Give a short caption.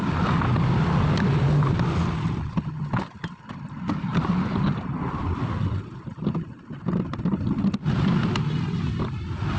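Plastic trim panel being pried off a Hyundai Accent's rear door, with sharp clicks and snaps from its clips and plastic scraping on the door. A steady vehicle hum rises and falls behind it.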